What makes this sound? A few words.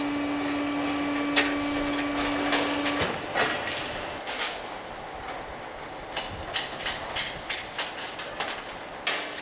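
metal knocking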